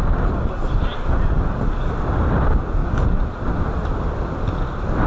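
Wind buffeting the microphone: a heavy, steady low rumble.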